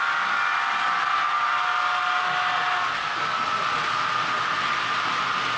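HO-scale model trains running on the layout: a steady mid-pitched hum made of several held tones. One lower tone stops about three seconds in.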